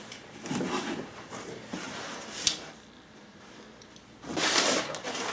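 A long cardboard shipping box being handled on a table: soft rustling with a sharp tap, a short scraping rush of cardboard about four and a half seconds in, and a sharp knock near the end.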